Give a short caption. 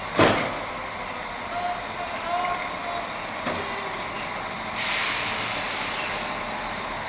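Intercity passenger train starting to pull out of a station.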